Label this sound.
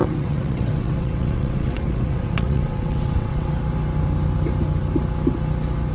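motor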